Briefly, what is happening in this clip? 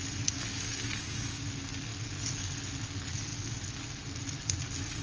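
Egg frying in oil in a non-stick pan.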